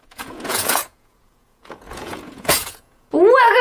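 Metal cutlery clattering in two bursts, like a handful of spoons and forks dropping, the second ending in a sharp clink. A voice starts near the end.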